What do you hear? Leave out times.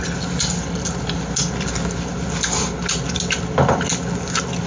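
Chopsticks clicking and scraping against bowls of noodles, with chewing and a few brief murmurs between the clicks.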